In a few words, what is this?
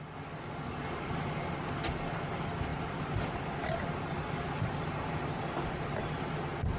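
engine disassembly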